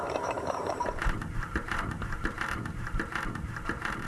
F60 Coal Mining Bridge, industrial relic